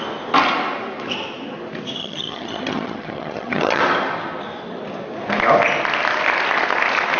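Squash ball being struck and hitting the court walls: a few sharp cracks, the last about three and a half seconds in with a ringing tail. From about five and a half seconds in, spectators applaud.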